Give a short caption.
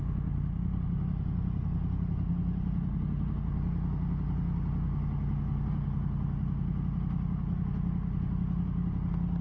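Yamaha MT-10's crossplane inline-four engine through an Akrapovic exhaust, heard from the rider's seat.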